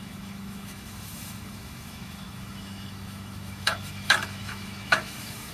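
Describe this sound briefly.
A steady low hum runs under a few short, sharp sounds.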